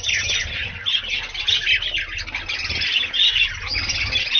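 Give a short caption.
A large flock of budgerigars chattering continuously, many birds at once, with wing flutters as birds fly between perches.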